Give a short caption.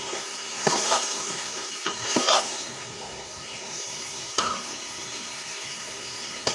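A metal spoon stirring potatoes and green beans in a steel pot, knocking and scraping against the pot several times, over a steady sizzle of the vegetables frying in oil and spices.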